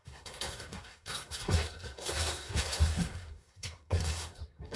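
Wire door of a plastic dog crate rattling and clanking as a dog goes in and pulls it shut by a cloth tied to the door, with many irregular knocks and thumps.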